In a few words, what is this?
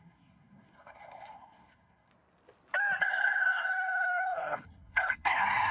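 rooster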